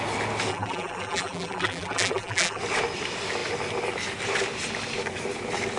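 Sewer inspection camera's push cable being fed into the drain line, with irregular clicks and rattles over a steady mechanical hum.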